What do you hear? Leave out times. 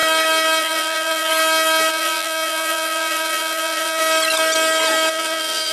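Kärcher K7 pressure washer running.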